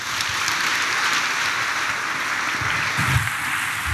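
A congregation applauding with steady clapping.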